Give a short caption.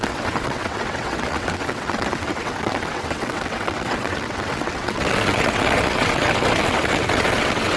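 Steady rain falling, an even wash of drops with no other sound standing out.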